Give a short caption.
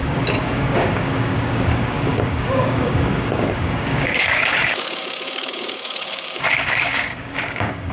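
Clinks, taps and rattles of plastic containers, cups and a metal cocktail shaker as desserts and an iced drink are handled, with liquid being poured.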